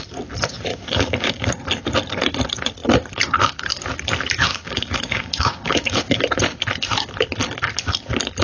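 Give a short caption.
Close-miked wet chewing of raw silver pomfret sashimi.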